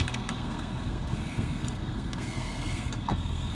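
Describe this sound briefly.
Scattered sharp knocks and clanks, about eight spread over the stretch, as a Halligan bar is worked into a wooden forcible-entry door prop. Under them runs a steady low mechanical hum with a thin high tone.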